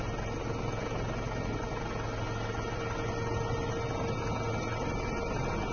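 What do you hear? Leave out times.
Helicopter running steadily in flight, heard from aboard: an even rushing noise over a constant low hum and a steady mid-pitched tone.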